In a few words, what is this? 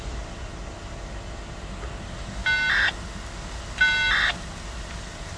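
locomotive horn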